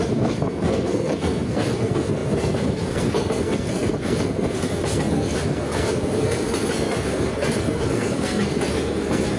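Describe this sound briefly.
A train running along the track: a steady, loud rumble of wheels on rails with clickety-clack over the rail joints.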